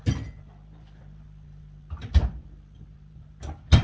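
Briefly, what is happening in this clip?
Knocks and clunks of things being handled in a kitchen.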